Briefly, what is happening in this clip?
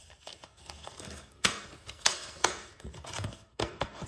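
Plastic DVD case being handled: its hinged disc trays flipped and the case opened, giving scattered sharp clicks and plastic snaps over a soft rustle.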